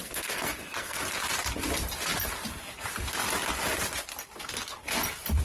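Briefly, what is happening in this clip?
Rustling and crinkling of a brown paper mailer as it is handled and torn open.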